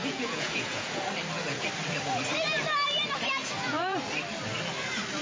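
High-pitched voices calling out, with a couple of brief shouts about two and a half and three and a half seconds in, over a steady wash of water noise.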